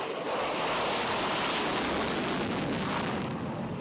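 Fighter jet engine roar: a loud, even rushing noise that swells over the first second, holds, then eases slightly near the end.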